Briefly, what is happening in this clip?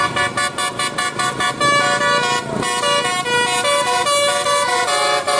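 A tour bus's telolet horn, a set of electrically switched air horns, playing a tune in quick jumping notes, with several tones sounding at once.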